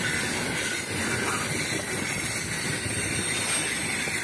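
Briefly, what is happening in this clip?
Freight train hauled by a 3ES5K Ermak electric locomotive.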